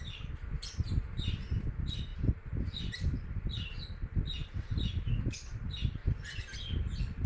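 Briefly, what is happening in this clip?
Cockatiel singing.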